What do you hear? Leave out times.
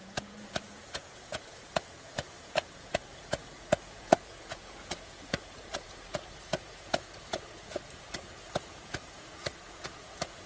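Wooden pestle pounding red chillies and garlic in a wooden mortar.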